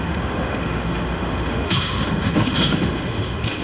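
Junk being thrown down onto the concrete dump floor: a sharp bang about two seconds in, then a few smaller knocks and clatter, over a steady low rumble.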